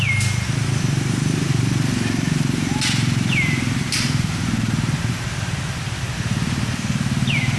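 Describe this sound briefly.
A steady low rumble like a running motor.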